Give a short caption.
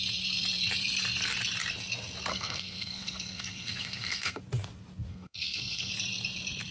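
Plastic toy tractors being moved over a cloth sheet: a faint rustling hiss with a few light clicks, over a low steady hum.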